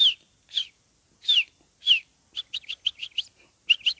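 A man imitating a sparrow's chirping with his mouth: short, high, falling chirps, at first single and spaced apart, then two quick runs of several chirps, one past the middle and one near the end.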